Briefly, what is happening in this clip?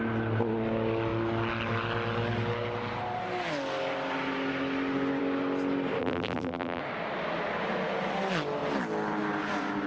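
Porsche sports cars' engines running on a race circuit.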